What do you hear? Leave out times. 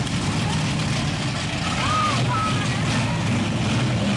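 A drag-racing car's engine pulls hard off the line.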